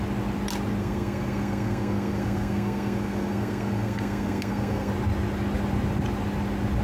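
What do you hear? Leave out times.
Steady background rumble with a low hum, broken by a few sharp clicks.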